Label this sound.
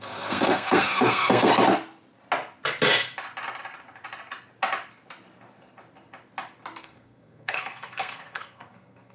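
impact driver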